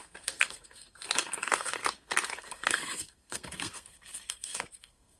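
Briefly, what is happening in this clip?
Sunglasses packaging being handled and unwrapped.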